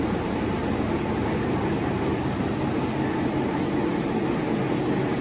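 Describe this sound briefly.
Large 37-ton twin-turbo diesel engine running steadily, a loud even mechanical drone with no change in speed.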